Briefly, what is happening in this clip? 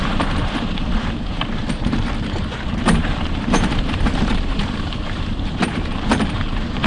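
Riding an electric mountain bike along a dirt trail: a steady low rumble of wind on the microphone and tyres on dirt, with frequent rattles and knocks as the bike goes over bumps.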